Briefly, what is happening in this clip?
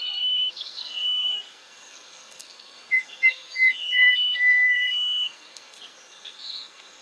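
Little grassbird (Poodytes gramineus) singing: high, clear whistled notes repeated over and over, mixed with chirps.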